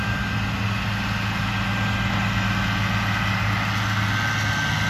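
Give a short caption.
Diesel engines of farm tractors, among them an International Harvester, running steadily under load while they pull round balers through windrows. The steady low hum grows louder as one tractor draws near.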